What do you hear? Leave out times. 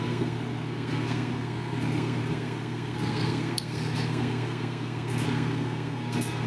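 A steady low machine-like hum with scattered light clicks.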